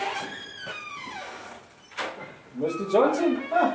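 A door opening with a single latch click, then a man's voice greeting without clear words.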